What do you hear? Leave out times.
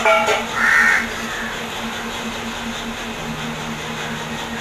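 A sweet cutlet frying in shallow oil in a pan, giving a faint steady sizzle.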